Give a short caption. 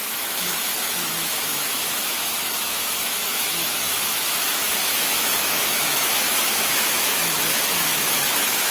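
Steady rushing and splashing of water pouring down the tiered steps of a water-treatment plant's cascade aerator into a churning channel below.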